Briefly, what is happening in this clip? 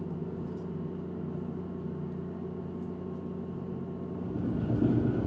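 Steady low drone of a large tour boat's engines.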